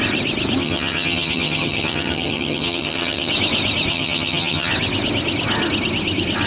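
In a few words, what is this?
wind turbine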